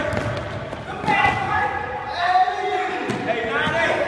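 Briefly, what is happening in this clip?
A basketball bouncing repeatedly on the court during a pickup game, a string of sharp thuds.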